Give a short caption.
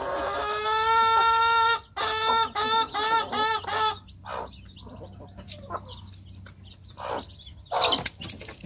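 Hens clucking softly and chicks peeping as the flock feeds.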